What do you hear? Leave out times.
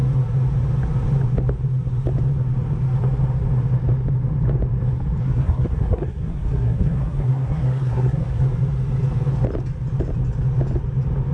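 Steady wind and road rumble rushing over the microphone of a camera carried on a racing bicycle at speed, with scattered short clicks.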